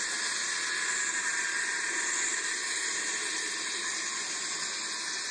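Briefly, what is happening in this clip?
Battery-powered toy train running steadily around its plastic track: a continuous whirring hiss of the small motor and wheels.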